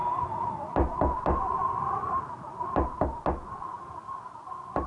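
Knocking on a door, three quick knocks at a time, repeated about every two seconds, over a faint steady tone.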